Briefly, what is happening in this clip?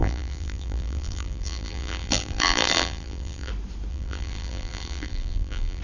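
Cutlery clinking and scraping on a plate.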